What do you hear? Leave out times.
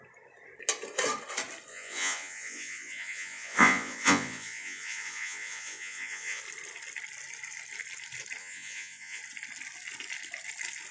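Chicken, potato and cabbage curry sizzling in a steel pan with a steady hiss, broken by two loud metal clanks.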